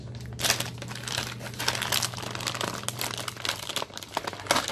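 A clear plastic bag holding a wiring harness crinkling in irregular rustles as it is handled by hand.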